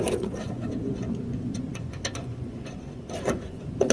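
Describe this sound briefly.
Light, irregular metal clicks and ticks of a small cotter pin and washer being worked off by hand from the spring bolt on a Craftsman riding mower's deck.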